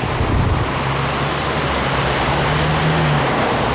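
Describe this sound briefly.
Street traffic noise.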